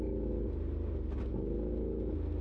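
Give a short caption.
Side-by-side UTV engine running while driving a rough dirt trail, its pitch rising and falling as the throttle comes on and off, with occasional knocks and rattles from the machine over the terrain.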